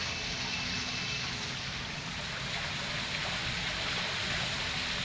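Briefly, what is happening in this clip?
Heavy rain and spray heard from inside a moving bus, a steady rushing hiss over the bus engine's low rumble.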